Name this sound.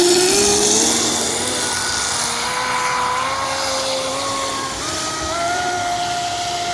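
RC boat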